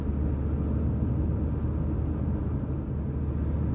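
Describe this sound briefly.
Car engine and road rumble heard from the moving car.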